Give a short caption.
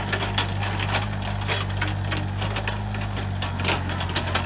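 Takeuchi TB135 mini excavator's diesel engine running steadily under working load, with scattered sharp knocks and clanks as the bucket digs into brush and stump debris.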